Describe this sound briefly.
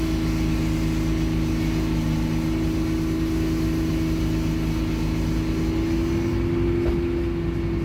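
Rebuilt Edmiston hydraulic circular sawmill running steadily, its motor humming loudly while the large circular blade saws through a log on the carriage.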